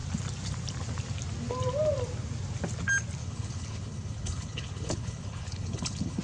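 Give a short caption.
Young macaques feeding from a hand: many small clicks and rustles over a steady low rumble.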